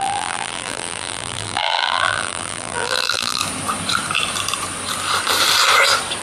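Close-up crunching bites and chewing of a firm, peeled kedondong (ambarella) fruit, in crisp clusters starting about three seconds in and loudest near the end. A short breathy rush of noise comes about one and a half seconds in.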